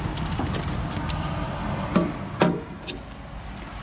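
Clear plastic clamshell package being handled and opened to take out a 3M adhesive mounting pad: scattered crackles and clicks of the stiff plastic, with two louder creaks a little past two seconds in. A steady low rumble runs underneath.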